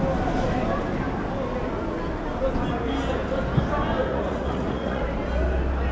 Allée Jean Lurçat, Juvisy-sur-Orge, France - Food market in Juvisy
Market atmosphere, indoor hall
Ambiance de marché, dans une halle
28 October 2017, 12:54